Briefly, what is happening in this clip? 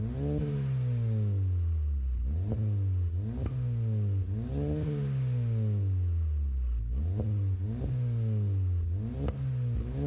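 GAC Empow's 1.5-litre turbocharged four-cylinder engine revved through an aftermarket catback exhaust with dual exits.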